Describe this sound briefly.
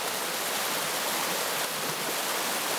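A small waterfall and stream cascading over rocks, a steady rush of water.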